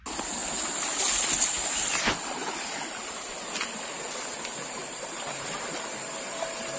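Shallow rocky stream running, a steady rush of flowing water, with a few light knocks in the first half. The sound drops out briefly just after the start.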